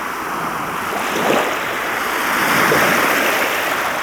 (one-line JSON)
{"title": "Play of the waves, White Sea, Russia - Play of the waves", "date": "2014-06-15 19:50:00", "description": "Play of the waves.\nПлеск волн.", "latitude": "65.83", "longitude": "40.52", "altitude": "9", "timezone": "Europe/Moscow"}